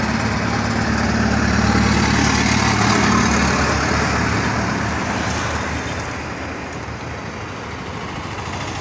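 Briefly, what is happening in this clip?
Road traffic going by: auto-rickshaws and cars passing, their engines swelling and fading several times.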